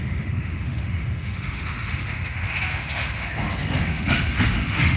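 Amtrak passenger train's bilevel cars rolling past with a steady low rumble; about halfway through, the wheel clatter and metallic rattling grow louder.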